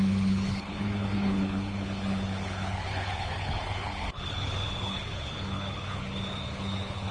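Electric random orbital sanders running steadily as they sand the fiberglass hull bottom with 120-grit paper, a continuous motor hum that shifts abruptly about a second in and again about four seconds in.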